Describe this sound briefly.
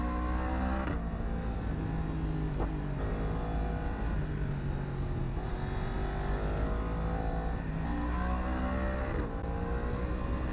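Yamaha R1 motorcycle's crossplane inline-four engine heard from the rider's seat, revving up and easing off again and again while riding.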